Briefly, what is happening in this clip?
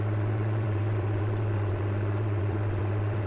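John Deere 4520's turbocharged six-cylinder diesel running hard and steady under the driver's seat.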